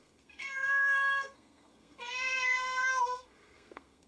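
A cat yowling twice, each a long wail held at a steady pitch for about a second: a warning call between two cats meeting face to face.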